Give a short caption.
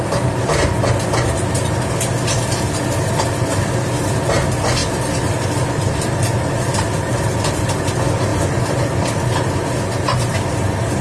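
Steady hum of a kitchen range hood fan running, with a few sharp clicks of a spatula against the frying pan.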